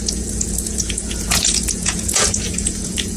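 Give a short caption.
Drained elbow macaroni tipped from a metal colander into a pan of cheese sauce: scattered knocks and clinks of metal against the pan.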